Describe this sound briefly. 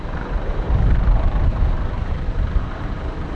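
Wind gusting against the microphone.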